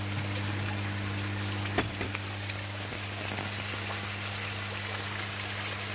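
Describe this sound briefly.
Koi pond water splashing steadily over a low, steady hum.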